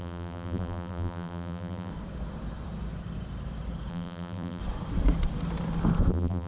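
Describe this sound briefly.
Wind buffeting the microphone as a low, steady rumble over open water.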